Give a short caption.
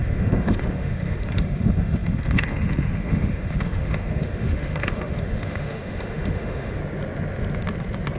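Wind buffeting the microphone over a continuous rolling rumble, with a few sharp clicks scattered through.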